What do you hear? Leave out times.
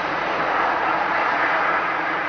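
Road traffic passing: heavy trucks and cars go by one after another, with tyre noise and engine drone that swell as each passes.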